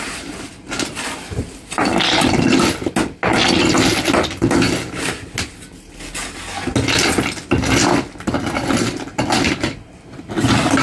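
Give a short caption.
Steel trowel scraping and scooping wet mortar, with rough stones knocking against each other as they are set.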